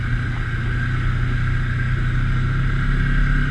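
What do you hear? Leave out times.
A motorboat's engine running steadily.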